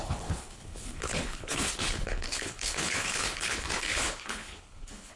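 Handling of a cardboard box and a filament spool in a clear plastic bag: the plastic crinkles and crackles in irregular strokes, most strongly a few seconds in.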